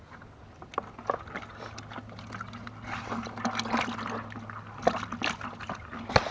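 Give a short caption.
Water sloshing and splashing in a plastic bucket as a hand grabs at live fish, in irregular splashes with several sharp knocks against the bucket.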